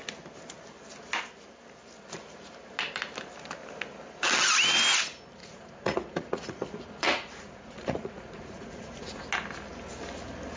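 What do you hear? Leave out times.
Cordless DeWalt impact driver with a 7/16 socket backing out the bolts of a golf cart seat hinge.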